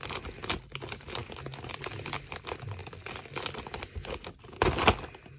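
Crinkling and rustling of a pink plastic bubble-wrap zip pouch being handled and worked at its zip edge, in quick irregular crackles, with a louder rustle about four and a half seconds in.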